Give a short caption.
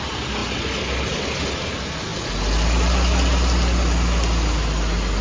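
Loaded Tata dump truck's diesel engine pulling away.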